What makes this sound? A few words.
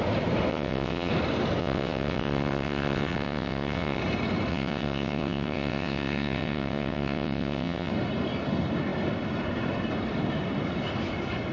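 diesel locomotive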